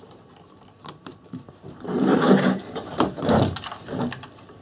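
Plastic Lego bricks clicking and knocking as a small Lego model tugboat is handled and turned over in the hands; its propeller motor is not yet running.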